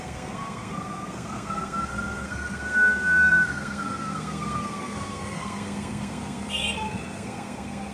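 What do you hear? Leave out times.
Emergency vehicle siren in a slow wail.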